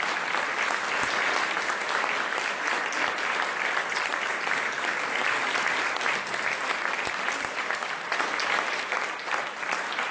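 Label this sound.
crowd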